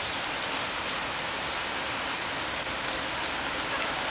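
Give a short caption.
Light, scattered ticks and scratches of Bichon Frisé puppies' claws and paws on stone paving as they move about, over a steady hiss.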